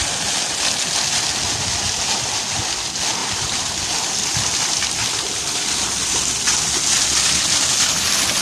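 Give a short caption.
Small waterfall pouring down a stacked-stone wall and splashing onto the rocks below.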